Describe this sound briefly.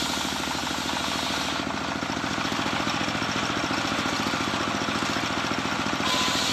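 Homemade belt-driven circular sawmill ripping teak heartwood lengthwise over the steady drone of the engine driving it. The hissing cut comes and goes.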